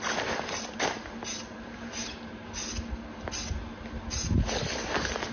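Aerosol spray can of metallic charcoal paint hissing in short quick spurts, roughly two a second, as a light dusting coat is misted onto a paper mache cauldron. A low thump about four and a half seconds in.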